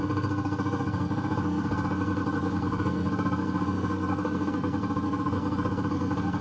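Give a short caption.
Two-stroke ATV engine running steadily, freshly repaired, with its carburettor air mixture not yet adjusted.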